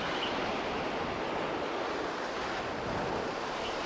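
Surf breaking and washing over sea rocks, a steady loud rush, with wind buffeting the microphone.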